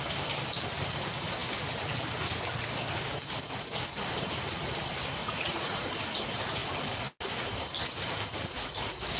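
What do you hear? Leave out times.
Night insects chirping.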